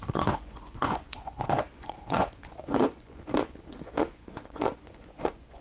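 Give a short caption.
Close-miked biting and chewing of a dry, crunchy chunk of 'Velvet' (barkhat) edible clay.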